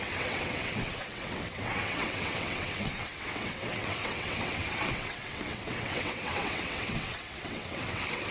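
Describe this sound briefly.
Six-cavity PET stretch blow moulding machine running in production.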